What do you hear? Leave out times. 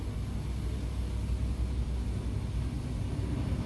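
Diesel railbus running along the line: a steady low engine and running rumble, with a few sharp clicks.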